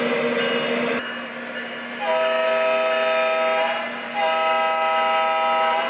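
Onboard sound system of a Lionel Vision Line Norfolk Southern genset model locomotive: the diesel engine sound running, then two long air-horn blasts, each a held chord of several tones lasting about a second and a half.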